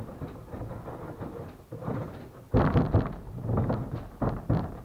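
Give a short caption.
A wooden boat console being dragged and set down on a pontoon boat's deck: a low scraping rumble.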